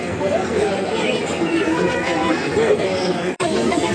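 Crowd chatter: many people talking over one another in a packed, jostling crowd. The sound cuts out for an instant about three and a half seconds in.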